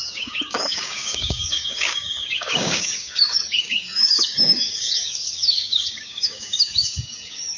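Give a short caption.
Many small birds chirping continuously, their short calls overlapping, with irregular soft clicks and rustles underneath.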